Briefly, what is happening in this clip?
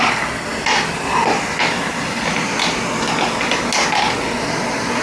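A butter dish clinking and knocking as a dog noses into it in a baby's hands.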